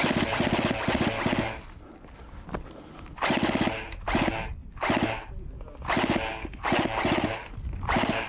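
G&G F2000 airsoft electric gun firing full-auto: its gearbox cycles in rapid, evenly spaced clicks. A burst of about a second and a half comes first, then six short bursts.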